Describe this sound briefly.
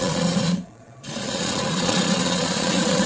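Gouge cutting a spinning walnut bowl blank on a wood lathe: a continuous shearing rasp of shavings peeling off.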